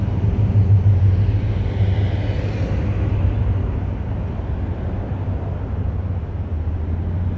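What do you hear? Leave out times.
City street traffic.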